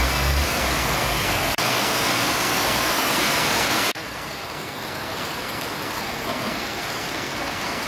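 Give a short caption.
Heavy rain pouring onto a wet street, a steady hiss.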